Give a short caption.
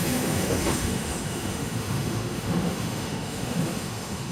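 JR East E233-series electric commuter train passing close by.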